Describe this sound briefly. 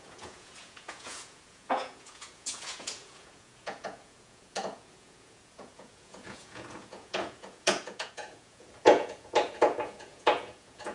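Irregular knocks, clicks and rubbing of an aluminium-and-silicone intake air tube being handled and pushed into place in an engine bay.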